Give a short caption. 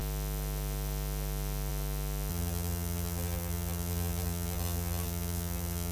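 Steady electrical mains hum: a constant buzzing drone with many evenly spaced overtones and no change in level.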